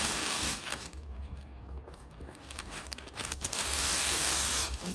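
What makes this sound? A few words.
plastic sheet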